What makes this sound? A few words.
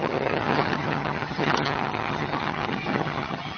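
bicycle ride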